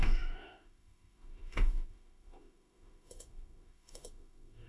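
Computer mouse and keyboard clicks: a louder one right at the start, another just under two seconds in, and fainter sharp clicks later on.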